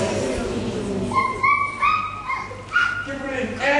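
Congregation reading a Bible verse aloud together, many voices blurred in a large hall. After about a second this gives way to several short, high-pitched cries.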